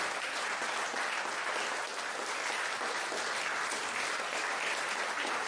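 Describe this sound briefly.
A roomful of people applauding, many hands clapping steadily together.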